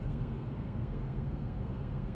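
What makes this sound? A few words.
car engine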